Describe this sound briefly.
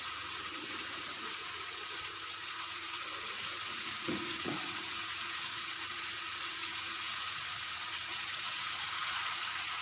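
Chicken breast simmering in bubbling sauce in a frying pan: a steady sizzle and bubble.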